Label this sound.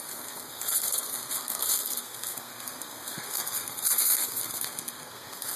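paper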